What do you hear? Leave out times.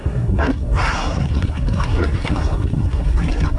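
Seawater sloshing and splashing against a camera held at the surface by a swimmer in choppy water, over a steady low rumble of waves and wind on the microphone.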